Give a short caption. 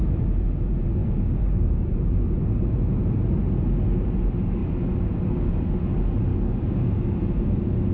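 Touchless automatic car wash machinery heard from inside the truck's closed cab: a loud, steady rumble with a constant hum.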